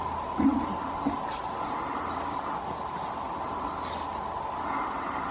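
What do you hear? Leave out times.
European goldfinch calling.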